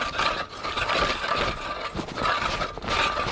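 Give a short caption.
Hand-cranked ice auger drilling through lake ice: the blades grind and scrape against the ice in repeated strokes as the crank turns.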